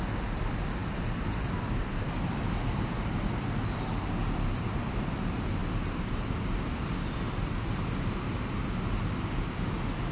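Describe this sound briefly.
Steady rushing noise of a river's current over shallow riffles, mixed with wind on the microphone, holding an even level throughout.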